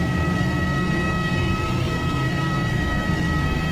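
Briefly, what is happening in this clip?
Steady drone of a jet airliner's engines: an even rushing noise with several high whining tones held level throughout.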